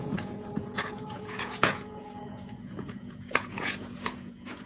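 A scatter of short, sharp clicks and taps at uneven intervals with faint rustling, close to the microphone, the loudest about one and a half seconds in.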